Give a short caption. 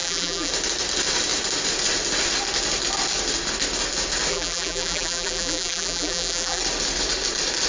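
Stick-welding arc from a 2 mm E6013 electrode at about 50 amps, crackling and hissing steadily as one continuous butt-weld bead is laid on 2 mm steel sheet.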